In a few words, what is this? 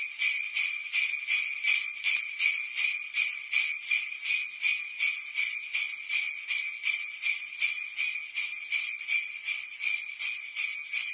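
sleigh bells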